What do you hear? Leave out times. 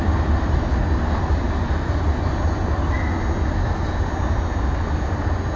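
Union Pacific freight train of tank cars rolling away along the track: a steady rumble of wheels on rails that slowly fades.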